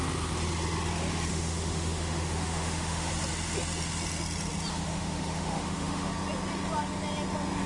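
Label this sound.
aircraft engine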